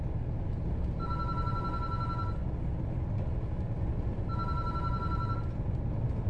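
Telephone on a ship's bridge ringing twice, each ring just over a second long, over a steady low rumble.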